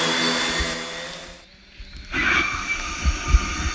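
Waterproof quadcopter's motors and propellers giving a steady multi-tone whine that fades and cuts off about one and a half seconds in. After a short gap comes a muffled hiss with low thumps, as water and wind hit the camera housing.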